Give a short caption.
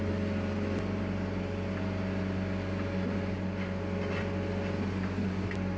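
Diesel engine of a Liebherr 914 excavator running steadily, heard from inside its cab, with the hydraulics working the block clamp.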